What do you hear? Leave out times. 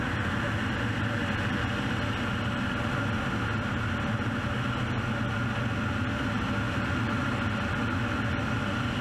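An agricultural aircraft's engine and propeller running steadily, heard from inside the cockpit, as a loud continuous drone with a steady whine over it.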